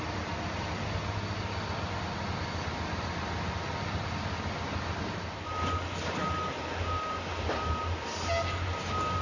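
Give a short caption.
Concrete pump and ready-mix truck engines running steadily at a construction site, with a few scattered clanks.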